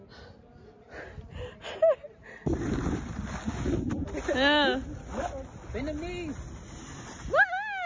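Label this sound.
human voice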